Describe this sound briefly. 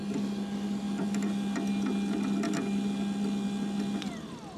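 Big Jon electric downrigger motor running steadily as it lets the weight down to depth.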